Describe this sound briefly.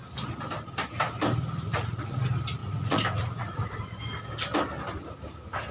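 People eating with their hands.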